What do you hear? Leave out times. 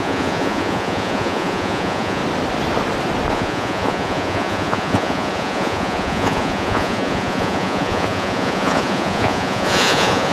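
Steady, even rush of water.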